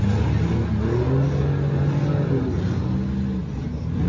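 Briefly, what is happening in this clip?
Several demolition derby cars' engines revving hard at once, their pitch rising and falling in overlapping sweeps, with the odd crunch of cars colliding.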